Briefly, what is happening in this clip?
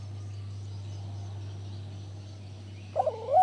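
Spotted dove cooing.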